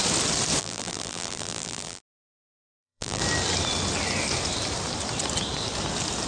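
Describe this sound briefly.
Outdoor nature ambience.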